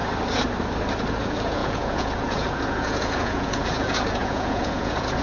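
City bus on the move, heard from on board: steady engine and road rumble with a few light rattles and clicks from the body.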